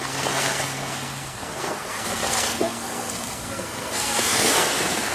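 Surf washing on a sandy beach, rising and falling in surges, with wind rumbling on the microphone. A faint steady low hum runs underneath, changing pitch a little about halfway through.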